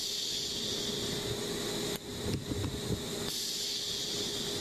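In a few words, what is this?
solenoid valve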